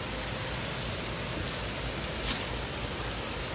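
Heavy rain pouring down, a steady even hiss, with one sharp tap about two and a half seconds in.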